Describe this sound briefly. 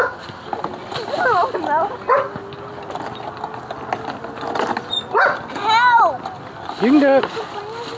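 Young children's voices: short high-pitched cries, calls and squeals, a few of them sharp and loud.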